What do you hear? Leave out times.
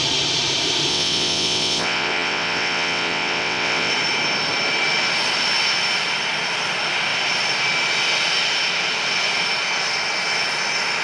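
Jet engines of F/A-18 Hornets running on the flight line: a steady rushing noise with high-pitched turbine whine. It comes in several clips joined by abrupt cuts, and in one of them a lower tone falls slowly.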